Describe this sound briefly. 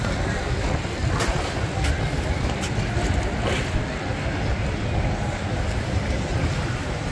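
Outdoor city ambience: wind rumbling on the phone's microphone.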